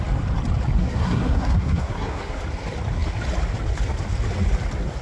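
Wind blowing on the microphone over water lapping and splashing against the hull of a sailing outrigger canoe, with a brief thump about one and a half seconds in.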